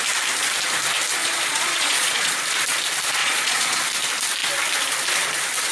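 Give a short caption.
Heavy rain falling steadily, a dense, even patter of drops on the street and balcony.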